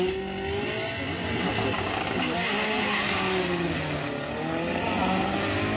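Small blue hatchback drag car launching off the line at full throttle, its engine note climbing and dropping back with each upshift as it runs down the strip.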